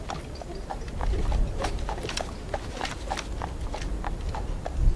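A horse's hooves clip-clopping at a walk on a paved street, about three to four clicks a second, over a low rumble.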